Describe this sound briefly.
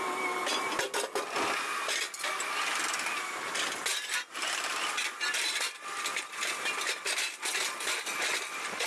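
A demolition excavator runs steadily while its grapple drops a small steel safe onto a concrete foundation edge; the safe slams down several times as sharp metal-on-concrete impacts until its door breaks off.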